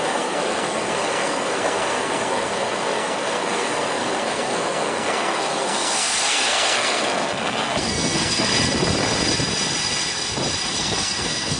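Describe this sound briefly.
Aircraft turbine engines on a carrier flight deck.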